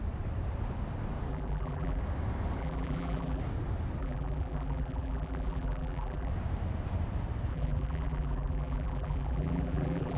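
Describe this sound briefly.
Motorcycle riding on a road: the engine running, with a steady rumble of wind and road noise on the action camera's microphone.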